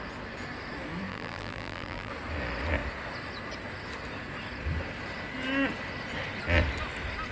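Hippos grunting in a few short, deep bursts, the loudest about six and a half seconds in, over a steady background with small chirping calls. The grunts are taken as the hippos objecting to the elephant herd walking past them.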